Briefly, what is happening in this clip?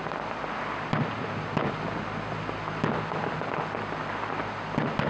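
Fireworks display: aerial shells bursting in a fast, irregular barrage.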